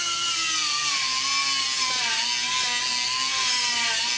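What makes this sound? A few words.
grinder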